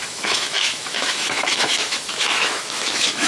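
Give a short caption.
A folded sheet of abrasive paper rubbed by hand over the finished wooden frame of an antique chair, in quick repeated back-and-forth scraping strokes.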